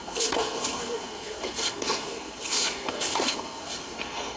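Tennis balls struck with rackets in a rally: two sharp, loud hits about three seconds apart, with fainter knocks between them.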